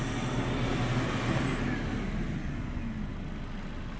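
A vacuum cleaner running off a car's inverter is switched off. Its motor winds down with a steeply falling whine as the rushing air dies away, leaving the Honda Civic's engine idling with a low, steady rumble.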